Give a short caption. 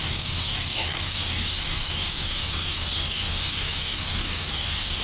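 Steady hiss of a gas burner flame over a low hum, with a few light knocks and handling sounds as beef tripe is torn apart and laid on a wooden chopping board.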